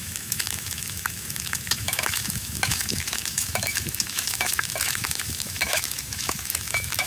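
Pieces of pork frying in hot oil in a frying pan, sizzling steadily with many irregular sharp pops and crackles of spattering fat.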